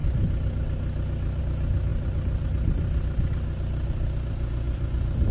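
Mahindra 575 DI tractor's four-cylinder diesel engine running steadily, driving the hydraulic tipper as the trolley lifts to dump its soil. A brief sharp click near the end.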